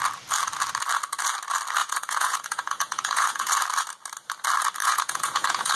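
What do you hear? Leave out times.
A plastic 3x3 Rubik's Cube being twisted quickly, its layers clicking in rapid, irregular succession: the last turns of the solve.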